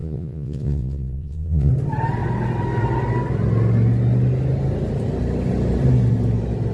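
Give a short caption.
Classic car's engine running hard under acceleration, heard from inside the cabin.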